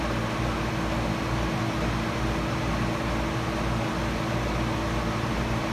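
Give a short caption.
Steady mechanical hum with a constant hiss and a few held low tones; nothing starts, stops or changes.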